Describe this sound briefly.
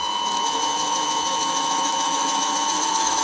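Tamiya RC truck gearbox running with its casing off, its gears spun by the electric motor: a steady whirring gear whine that starts suddenly.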